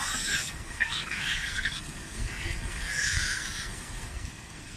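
Japanese macaques (snow monkeys) screaming during a fight, several separate screams over a few seconds.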